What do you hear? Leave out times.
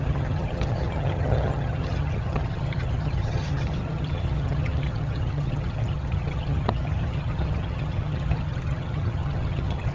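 Rain falling on a pond's surface.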